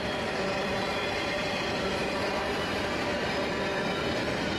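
Double-stack intermodal freight train's well cars rolling past: a steady, loud noise of steel wheels on the rails, with faint steady squealing tones above it.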